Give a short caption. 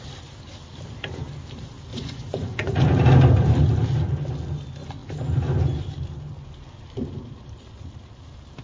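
Wooden spoon stirring sliced peppers and onions in tomato sauce in a pan on a barbecue grill, with uneven bursts of low rumble.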